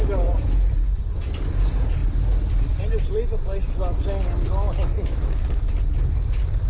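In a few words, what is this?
motor tricycle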